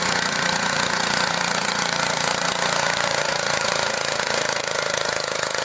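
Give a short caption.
Garden tractor engine running steadily.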